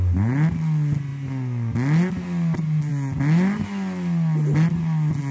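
Toyota Starlet engine being revved in short throttle blips, five in a row about every second and a half. Each time the pitch rises quickly, then falls back to idle.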